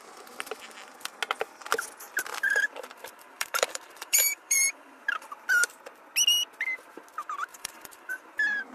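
A utility knife slitting the seal of a small cardboard box, then the box being slid open and a plastic tray handled: many short scrapes and clicks. Several short squeaky chirps are mixed in, the loudest about halfway and two thirds through.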